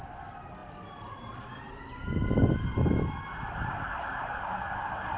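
Distant emergency-vehicle siren, its pitch rising over the first two seconds and then holding a steady wail. Two low thumps come near the middle.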